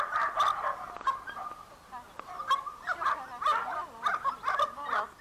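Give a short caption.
A dog whining and yelping excitedly in a quick string of short, high cries while it jumps up to be petted.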